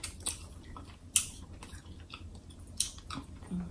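Close-miked eating sounds: wet smacking and sucking as crab meat is pulled from a cooked snow crab leg, with a few short clicks, the sharpest about a second in.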